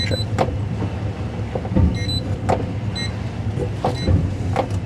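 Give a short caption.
Boat engine idling low and steady during slow docking, with several sharp knocks and three brief groups of short high-pitched beeps.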